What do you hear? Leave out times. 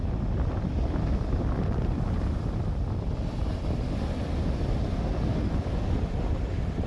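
Strong wind buffeting the microphone, with the rumble of a jet airliner flying overhead beneath it.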